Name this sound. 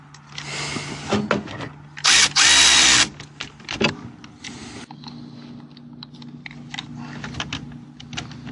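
power driver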